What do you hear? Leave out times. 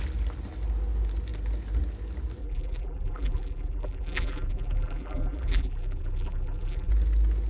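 Sulcata tortoise biting and chewing soft papaya: irregular clicks of its beak and soft tearing and mashing of the fruit, over a low steady rumble.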